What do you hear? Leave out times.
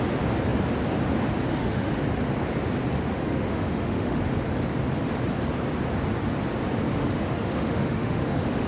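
Mediterranean surf breaking on a sandy beach: a steady, unbroken rushing wash of waves.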